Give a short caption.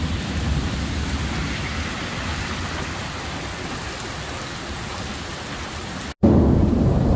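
Heavy rain pouring steadily during a thunderstorm, with thunder rumbling.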